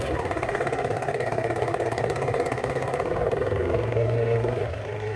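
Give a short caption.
Waterpik Aquarius Professional water flosser running at a high pressure setting: a steady pump-motor hum with the hiss of its water jet spraying into a sink.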